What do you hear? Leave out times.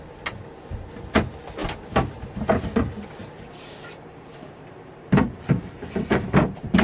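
Wooden knocks and clatter of a sailboat's companionway as someone climbs out and sets the wooden companionway boards into their slot from outside.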